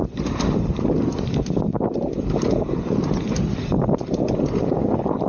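Wind buffeting the camera microphone as a mountain bike rolls fast down a dirt trail, with tyre noise and frequent short rattles and knocks from the bike over the bumps.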